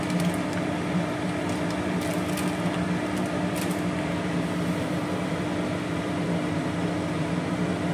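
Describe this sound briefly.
Steady electrical hum with fan noise, a low drone under an even whir.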